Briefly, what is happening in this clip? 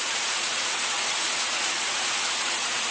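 Heavy rain pouring down in a steady, even hiss.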